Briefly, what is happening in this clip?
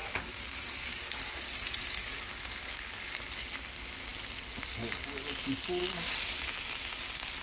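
Chicken breasts sizzling as they sear in a hot pan, a steady frying hiss with scattered pops and crackles of spitting fat.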